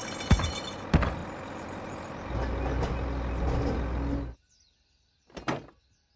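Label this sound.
truck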